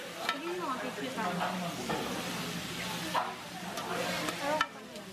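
Dakgalbi (spicy chicken with cabbage and rice cakes) sizzling on a large round iron pan while spatulas stir and toss it, with a steady hiss and a few sharp scrapes and clacks of the spatulas against the pan.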